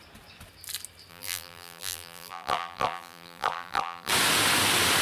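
Hand-tool work on wood and bamboo: faint knocking, then four sharp knocks in quick succession. From about four seconds in, a steady rush of splashing water takes over.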